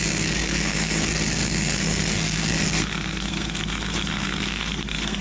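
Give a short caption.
MIG welder crackling steadily as a bead is run on a steel frame, over a steady low hum.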